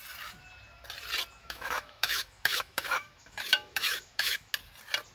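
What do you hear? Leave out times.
A metal spoon scraping salsa out of a small black frying pan.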